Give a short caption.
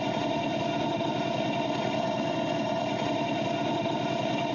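A 7½-inch gauge ride-on miniature train under way, its engine running with a steady drone that holds the same pitch and loudness throughout.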